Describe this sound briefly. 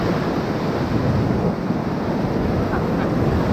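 Whitewater rapids of the Ocoee River rushing and churning around an inflatable raft held in a breaking wave: a steady, loud rush of water that holds at one level throughout.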